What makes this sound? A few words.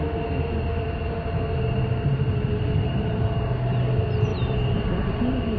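jet engine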